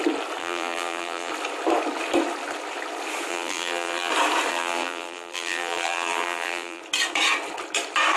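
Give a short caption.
Steel spoon stirring thick potato curry in a metal pressure-cooker pot, scraping and knocking against the pot's sides at irregular moments.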